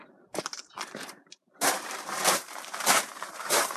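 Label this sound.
footsteps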